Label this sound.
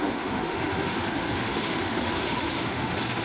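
train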